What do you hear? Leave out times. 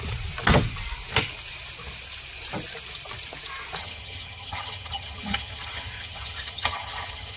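Outdoor ambience with a steady high-pitched drone and scattered knocks and taps.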